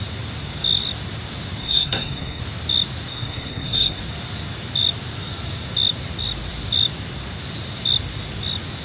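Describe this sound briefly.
Insects chirping.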